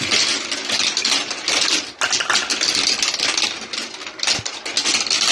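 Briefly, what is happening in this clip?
Marbles rolling and clattering through a plastic marble run's tubes and spiral funnels.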